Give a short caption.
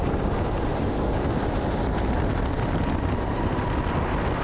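Sodi SR5 rental go-kart engine running under load from the driver's seat, a steady, loud drone mixed with track and rumble noise. Its pitch rises and falls gently with speed through the corners.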